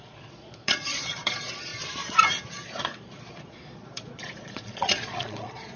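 A long metal spatula stirring a thin, watery spinach gravy in an aluminium kadai, scraping and clinking against the pan. The stirring is loudest between about a half and two and a half seconds in, with scattered knocks of metal on metal.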